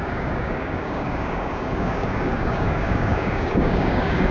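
Steady wind rush on the microphone and road noise while riding a bicycle along a city street, with a short thump near the end.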